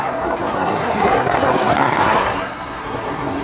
Berlin: Vermessungspunkt Friedel- / Pflügerstraße - Klangvermessung Kreuzkölln ::: 09.11.2012 ::: 01:22
Berlin, Germany, 9 November 2012, 01:22